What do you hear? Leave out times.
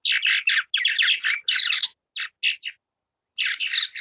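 Western purple martins singing: a rapid, chattering run of chirps and gurgling notes, broken by a few short pauses.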